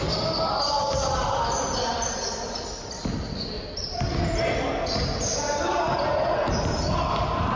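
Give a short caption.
Basketballs bouncing on a hardwood gym floor during a pickup game: repeated dribble thuds throughout, mixed with players' voices and calls in the large hall.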